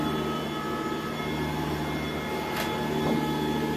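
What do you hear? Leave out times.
Sanitaire SC899 commercial upright vacuum cleaner running steadily while it is pushed over carpet.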